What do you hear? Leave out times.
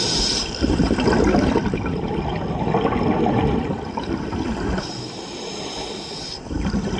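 Scuba diver breathing through a regulator underwater.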